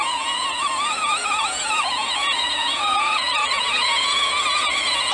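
Whine of a Peg Perego 12 V ride-on tractor's electric motors and plastic gearboxes running in first gear, its pitch wavering up and down as it drives over uneven grass.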